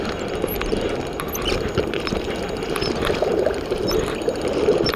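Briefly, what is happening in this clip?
Spinning reel being cranked steadily by hand, with a line under load, over the gurgle of river water close by, and scattered light clicks and knocks.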